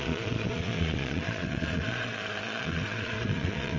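Brush cutter's small engine running steadily under load, driving a weeder head that churns a furrow through grassy soil.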